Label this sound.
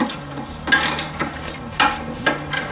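ratchet wrench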